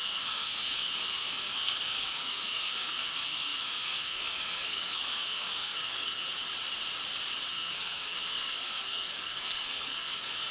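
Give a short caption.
Steady hiss of a shallow creek running over stones.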